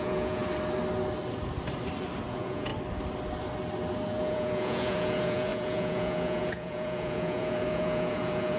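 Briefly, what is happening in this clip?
Bissell MultiClean upright vacuum cleaner running steadily over carpet, its motor giving a steady whine.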